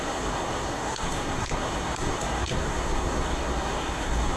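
Four sharp computer mouse clicks, about half a second apart, over a steady hiss and low hum of room and microphone noise.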